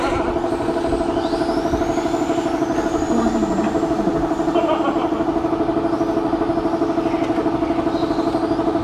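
Electric RC touring cars lapping a wet track: their motors give faint high whines that rise and fall as they speed up and slow down. Under them runs a steady, pulsing mechanical drone, the loudest sound throughout.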